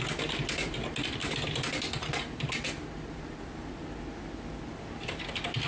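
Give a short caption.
A kitten grooming at close range.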